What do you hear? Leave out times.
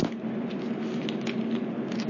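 Handling noise: rustling and scattered light clicks over a steady low hum.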